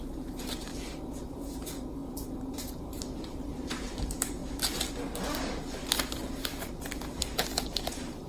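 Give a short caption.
Thin plastic parachute canopy rustling and crinkling faintly as it is handled and a shroud line is threaded through its reinforced holes, with scattered sharp crackles.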